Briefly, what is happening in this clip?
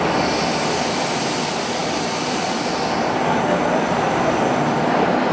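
Diesel railcar standing at a station platform with its engines running, a steady mechanical drone.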